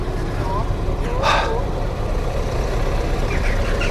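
Steady low outdoor rumble, with one short harsh bird call about one and a half seconds in.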